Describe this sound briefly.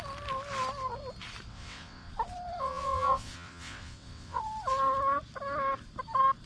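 Several hens calling, a series of drawn-out notes that step down in pitch, coming in bunches with short pauses between them.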